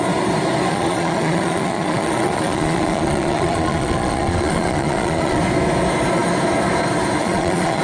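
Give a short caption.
Large antique Fairbanks-Morse single-cylinder engine.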